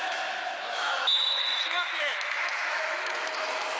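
Echoing din of many shouting voices in an indoor sports hall, with a shrill high tone held for about a second midway.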